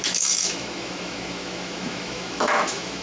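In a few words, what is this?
metal parts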